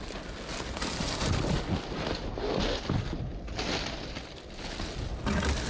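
Irregular crunching and crackling footsteps of a hiker scrambling up a steep slope, with a few louder crunches about one and a half and two and a half seconds in.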